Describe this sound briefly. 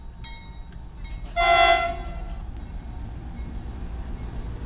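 A train's low steady rumble.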